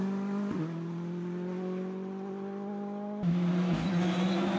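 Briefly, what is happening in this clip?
Rally cars driven flat out, one after another. Their engines rev high and climb in pitch through the gears, drop back at each gear change, and tyres squeal.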